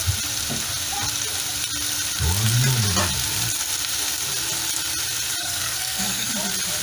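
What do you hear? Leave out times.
Pork and vegetables sizzling in hot oil in a wok, a steady frying hiss.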